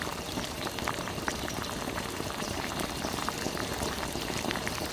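A thin stream of water from a small pump's tube splashing and trickling onto a mud-covered toy tractor and into a shallow puddle, with many small drips and patters.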